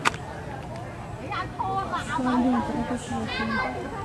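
People's voices chattering in the background, with one sharp click about a quarter of a second in.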